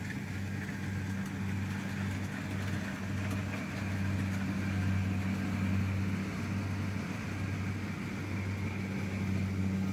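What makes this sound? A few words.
combine harvester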